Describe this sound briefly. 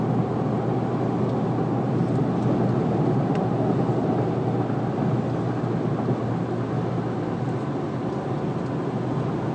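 Steady road and engine noise heard from inside a car's cabin while it cruises along a paved highway, with a constant low hum and a few faint ticks.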